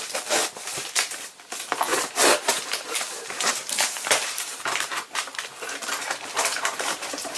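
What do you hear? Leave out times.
Packaging being crumpled and rustled by hand: dense, irregular crinkling and crackling.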